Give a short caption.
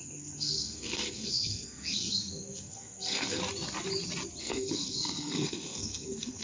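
Steady high insect buzz, with intermittent rustling and crinkling of a woven plastic sack as sprouted palmyra palm nuts are pulled out of it by hand.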